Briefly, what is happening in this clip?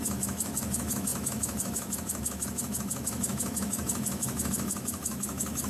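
Homemade single-cylinder vertical steam engine running steadily, fed by a hose, its exhaust beating in a rapid, even rhythm over a constant hiss.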